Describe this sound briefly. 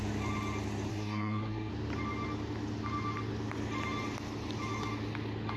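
A heavy diesel truck engine running under load.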